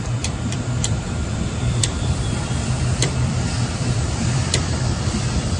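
Ratcheting PVC pipe cutter clicking at irregular intervals as it is worked on a PVC condensate drain pipe, over a steady low machine hum.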